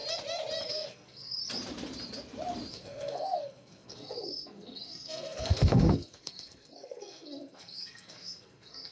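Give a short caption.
Caged doves and pigeons cooing in repeated low phrases, over a constant run of high, quick chirps from small birds. Two loud bursts of noise break in.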